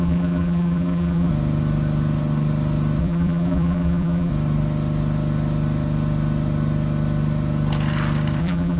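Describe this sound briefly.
Electric roller shutter garage doors running down to close, their motors giving a steady, even hum with a few faint clicks and rattles.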